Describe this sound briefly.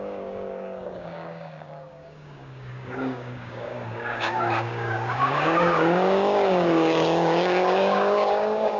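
Mini Cooper S race car's four-cylinder engine revving hard up the climb.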